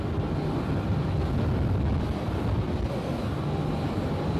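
Bass boat's outboard motor running at speed, a steady engine hum under the rush of wind and water.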